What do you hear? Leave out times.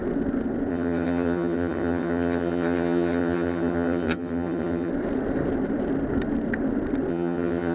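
Bicycle riding along a path: a steady hum of tyres and wind.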